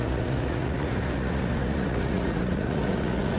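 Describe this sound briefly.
Honda GXH50 50cc single-cylinder four-stroke kart engine running hard, heard on board the kart.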